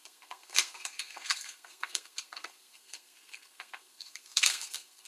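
Hard plastic crankbait box being handled and pried open: a run of small plastic clicks and crinkles, with a louder snap about half a second in and another near the end.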